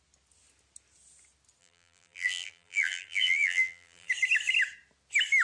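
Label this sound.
bird whistle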